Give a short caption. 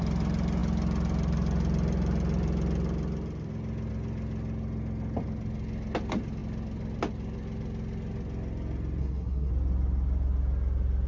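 Honda Acty mini truck's small three-cylinder engine idling steadily.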